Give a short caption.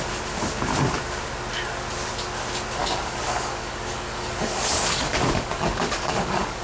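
Large 96-inch latex balloon rubbing and squeaking in short, scattered bursts as a person climbs onto it and shifts his weight, with a few clicks, over a steady low hum.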